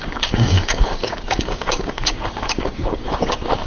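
Close-miked mukbang eating sounds: wet chewing smacks and irregular sticky clicks from a full mouth, along with a large saucy piece of braised meat being pulled apart by hand. A short muffled hum with the mouth full comes about half a second in.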